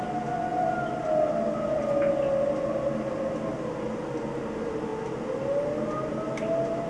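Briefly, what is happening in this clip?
Several outdoor tornado warning sirens sounding the Attack signal, the wail used for severe weather.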